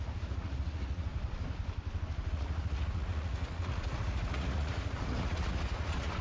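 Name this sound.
motorcycle engine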